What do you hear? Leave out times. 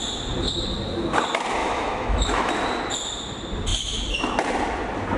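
Squash rally in an echoing court: the ball's sharp knocks off rackets and walls, and shoes squeaking repeatedly on the wooden court floor.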